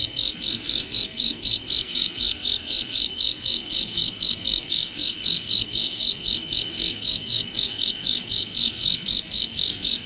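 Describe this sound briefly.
Chorus of night-singing insects.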